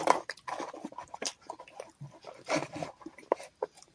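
A person eating a spoonful of curry from a ration pouch: chewing and mouth sounds with small clicks, and two louder bursts, one at the start and one about three seconds in.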